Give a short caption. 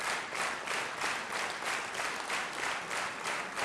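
Audience applauding.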